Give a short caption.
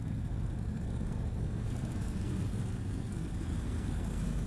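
Yamaha XVS1300CU Stryker cruiser's V-twin engine running steadily while the motorcycle is ridden along a winding road, with a steady rush of wind and road noise over it.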